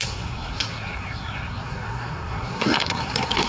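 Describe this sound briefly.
A golf iron striking the ball on a full swing.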